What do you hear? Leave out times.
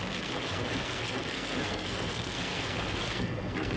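Heavy rain falling on a car's windshield and roof, heard from inside the car as a loud, steady, dense hiss.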